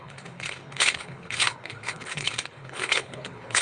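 Plastic 3x3 puzzle cube being turned rapidly by hand: quick clusters of clicking, clacking layer turns, four or so bursts with short pauses between them.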